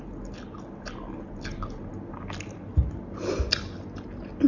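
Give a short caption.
Close-up eating sounds of a person chewing small sea snails and sucking them from their shells.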